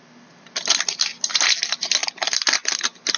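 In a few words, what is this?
foil wrapper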